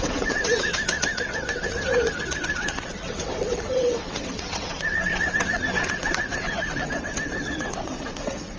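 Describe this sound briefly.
A feeding flock of domestic pigeons cooing, with a steady patter of beaks pecking grain off the ground. There is a short, louder rush of noise late on.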